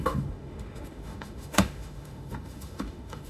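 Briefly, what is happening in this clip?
Light handling sounds: a few short taps and clicks against a low background.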